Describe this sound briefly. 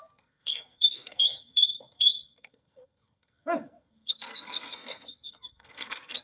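Grey francolin (dakhni teetar) calling.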